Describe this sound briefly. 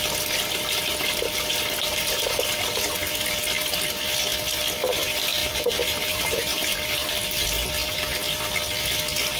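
Steady hiss of running water with a faint steady hum under it, as a plastic snuffer bottle sucks fine gold out of the water in a gold pan.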